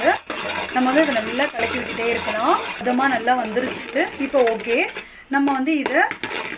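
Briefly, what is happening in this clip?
Steel spoon clinking and scraping against an aluminium pot while stirring hot jaggery syrup, with a voice talking over it for most of the time.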